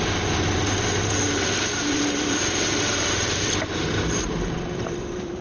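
Grizzly G0513 17-inch bandsaw cutting a small mesquite log held on a sled: a loud, steady cutting noise that stops near the end as the blade comes through, leaving the saw running more quietly.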